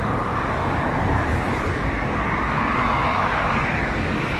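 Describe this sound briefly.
Road traffic on a town road.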